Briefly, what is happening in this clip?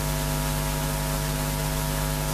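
Steady electrical mains hum with many overtones and a hiss, from an amplified microphone and sound system left open with nobody speaking.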